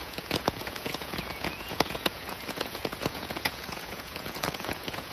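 Steady rain falling, an even hiss with many sharp drop-ticks landing close by at irregular moments.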